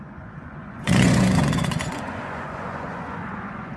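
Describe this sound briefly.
Husqvarna 145BT backpack leaf blower's two-stroke engine being started: two short pulls of the recoil starter.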